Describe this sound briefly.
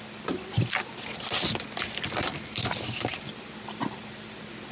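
Workbench handling sounds while a pattern is marked out on crocodile leather: scattered sharp clicks and knocks of steel pattern weights and a steel ruler being set down.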